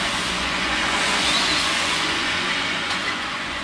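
Steady even hiss with a low hum beneath, heard from inside a stationary car's cabin.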